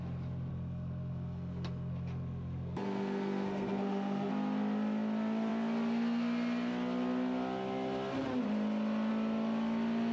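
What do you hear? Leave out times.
Honda S2000 race car's F22C four-cylinder engine heard from inside the cabin.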